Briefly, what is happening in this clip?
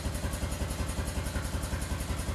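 Air-powered hydraulic pump of a telescopic drum tipper running steadily with a rapid, even pulsing as the mast lifts a clamped drum to full height.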